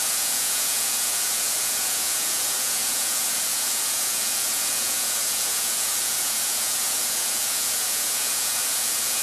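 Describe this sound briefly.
Harbor Freight HVLP turbine paint sprayer running, blowing a constant loud rush of air through its hose and spray gun during base-coat spraying, with a faint high whine from the turbine.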